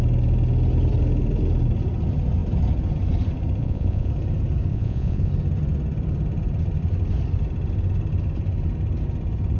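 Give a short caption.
City circulation bus driving, heard from inside the passenger cabin: a steady low engine and road rumble.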